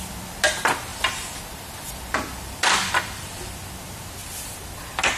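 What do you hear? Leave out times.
Wooden trim pieces knocking and clacking against each other and against the saw's metal rack as they are handled and stacked: a string of separate sharp knocks.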